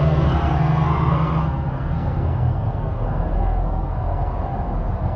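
Street traffic with a motor vehicle's engine running close by. Its steady hum drops away about one and a half seconds in, leaving a lower rumble of traffic.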